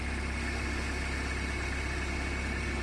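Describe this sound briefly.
Homemade tractor's engine running steadily while it powers a hydraulic log splitter.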